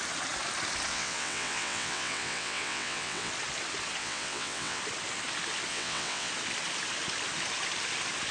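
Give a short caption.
Water running and splashing over rocks in a small forest stream, a steady rushing.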